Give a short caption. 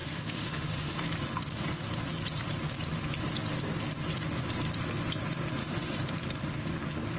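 Ginger slices sizzling in hot oil in a frying pan.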